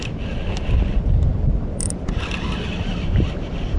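Wind buffeting the microphone in a steady low rumble, with a few light clicks and one sharper click about two seconds in.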